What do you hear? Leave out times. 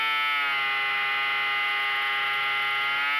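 Seamaster model aircraft's motor and propeller running with a steady whine, heard up close through the onboard FPV camera. Its pitch dips briefly early on.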